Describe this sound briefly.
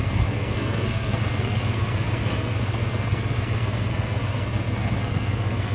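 A motor running steadily at constant speed: a loud, even low hum that does not change.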